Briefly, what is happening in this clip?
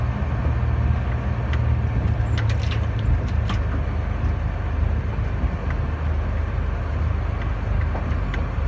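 Tractor-trailer truck's diesel engine running steadily at low speed, a deep drone heard from inside the cab, with a few faint clicks and rattles.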